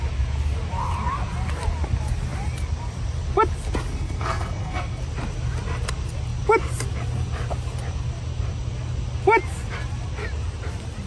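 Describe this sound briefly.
A dog barking.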